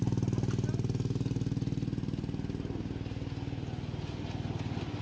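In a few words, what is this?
engine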